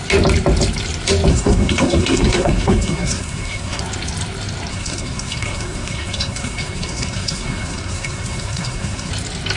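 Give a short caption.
Pot of taro leaves in coconut milk simmering while it is stirred with a plastic slotted spoon. The spoon scrapes and knocks against the pot.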